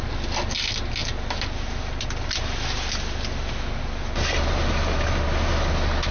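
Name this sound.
packaging handling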